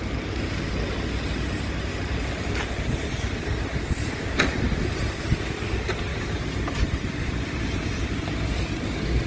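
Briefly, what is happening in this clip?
Scania P270's five-cylinder diesel engine idling steadily, with a few light clicks as plastic filler caps are opened.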